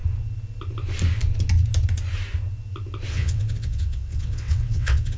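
Computer keyboard being typed on in irregular runs of keystrokes, over a steady low hum.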